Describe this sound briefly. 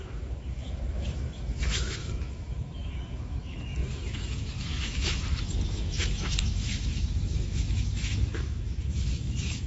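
Outdoor ambience while walking: footsteps on grass and pavement with occasional sharp clicks, over a low steady rumble on the phone microphone. Faint bird chirps come and go.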